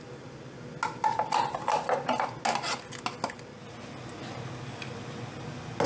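Metal teaspoon clinking against cups and the rim of a steel cooking pot: a quick run of about a dozen clinks, then a single sharper tap near the end.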